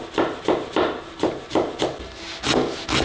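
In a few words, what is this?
food processor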